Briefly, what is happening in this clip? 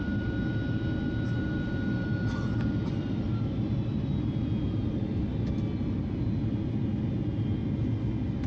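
Inside the cabin of a Boeing 767-400: steady jet-engine and airflow rumble, with faint engine whines that slowly shift in pitch.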